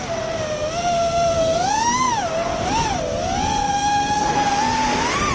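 FPV racing quadcopter's brushless motors and propellers whining, the pitch rising and falling constantly with the throttle, with a brief drop near the end.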